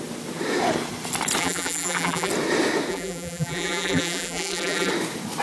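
Heavy breathing in repeated gusts about a second apart. About one and a half seconds in comes a burst of rapid clicking and rattling, the loudest sound.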